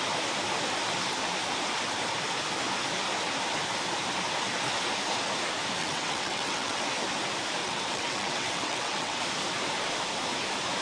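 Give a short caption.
Shallow rocky stream running over stones and small rapids: a steady rushing of water.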